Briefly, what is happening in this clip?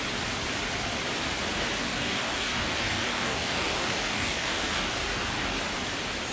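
Wind blowing through trees: a steady, even rushing hiss of moving leaves.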